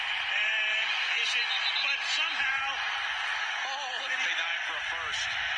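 Audio of a televised NFL highlight played through a phone's small speaker: a broadcast commentator talking over a steady roar of stadium crowd noise.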